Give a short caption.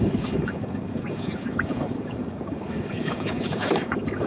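Low background noise of a small open fishing boat on calm water.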